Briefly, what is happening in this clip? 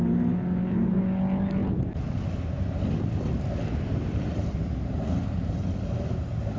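Mk2 Ford Escort rally car's engine revving hard, its pitch climbing and dropping repeatedly through gear changes. The sound changes abruptly a few times as the car is heard from different spots along the stage.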